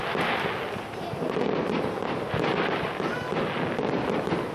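Fireworks display: a quick run of sharp bangs and crackling bursts, growing thicker about one and a half seconds in.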